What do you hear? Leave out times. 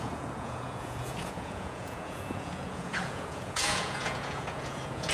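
Loaded barbell set back onto the hooks of a steel squat stand.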